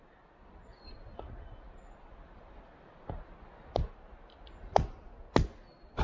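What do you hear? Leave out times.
Hatchet chopping sticks of firewood propped against a fallen log used as a chopping block.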